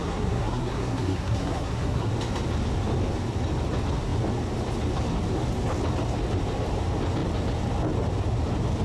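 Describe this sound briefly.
Steady rumble and rattle of a moving Alishan Forest Railway Chung-Hsing passenger car, heard from inside the car, with occasional light clicks as the wheels run over rail joints.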